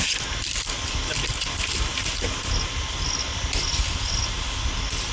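Outdoor ambience of insects chirping in short, high repeated trills, with scattered sharp clicks.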